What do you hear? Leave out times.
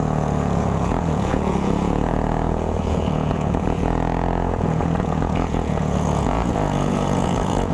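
Yamaha XT trail bike with a straight-piped open exhaust running loud under the rider, amid a pack of other motorcycles. Several engine notes overlap, rising and falling with repeated revving throughout.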